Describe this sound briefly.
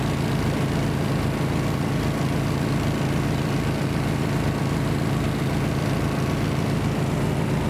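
An engine running steadily at a constant speed, with an even low throb and no change in pitch.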